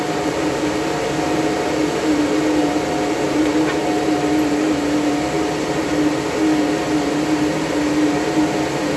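Cooling fans of running Antminer cryptocurrency mining machines: a loud, steady whir with a droning tone running through it.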